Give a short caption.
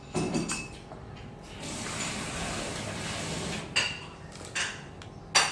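Kitchen knife chopping long beans on a round chopping board.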